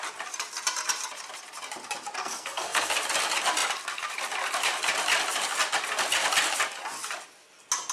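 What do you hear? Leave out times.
Wire whisk beating thin Yorkshire pudding batter in a bowl: fast, continuous clicking strokes against the bowl as the milk is whisked into the egg-and-flour paste.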